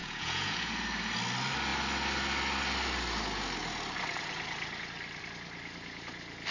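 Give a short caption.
Kubota B2100 compact tractor's three-cylinder D1005 diesel engine running as the tractor is driven about.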